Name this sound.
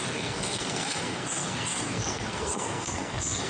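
forest ambience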